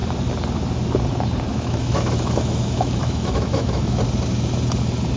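Mercury Pro XS outboard motor running steadily with a constant low hum, with a few faint light clicks over it.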